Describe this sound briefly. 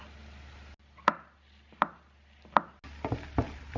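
Chef's knife slicing mushrooms on a wooden cutting board.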